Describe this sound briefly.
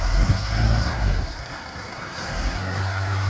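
John Deere 310K backhoe loader's four-cylinder diesel engine running and revving up and down as the machine moves and raises its loader. A high whine climbs and falls with each rev.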